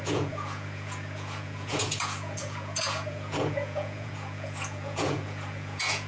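Pulao of rice, vegetables and water simmering in an open aluminium pressure cooker, with bubbles bursting in sharp pops at irregular spacing, about one a second. A steady low hum runs underneath.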